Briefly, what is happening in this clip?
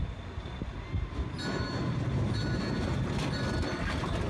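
Zipline trolley wheels running down the steel cable.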